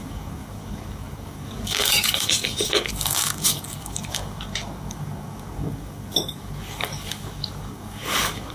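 Crisp toasted-marshmallow top of a freshly baked brownie crunching and crackling as it is broken apart by hand: a dense burst of crackles about one and a half seconds in, then scattered smaller ones. A light ceramic clink about six seconds in.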